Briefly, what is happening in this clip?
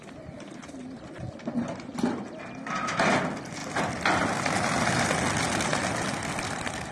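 A flock of young racing pigeons taking off together from a release trailer.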